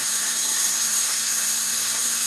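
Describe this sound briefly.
Handheld plasma cutter's arc hissing loudly with a steady high whistle as it cuts steel plate, switched on and off by foot pedal. There are three cuts.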